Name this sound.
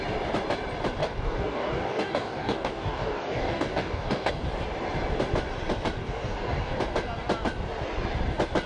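passenger train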